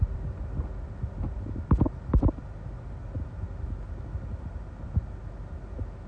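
Gusty storm-outflow wind buffeting the car, heard from inside the cabin as a low rumble with irregular thumps. Two sharp knocks come close together about one and a half seconds in.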